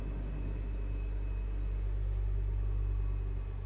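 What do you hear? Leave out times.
Ford Focus ST Mk2's turbocharged five-cylinder engine idling with a steady low rumble.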